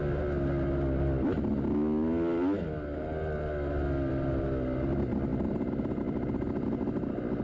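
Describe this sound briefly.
Dirt bike engine running loud, revving up and down through the gears.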